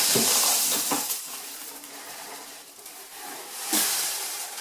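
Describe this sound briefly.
Water, stainless steel tumbling pins and brass cartridge cases pouring out of a plastic tumbling barrel into a media separator's basket.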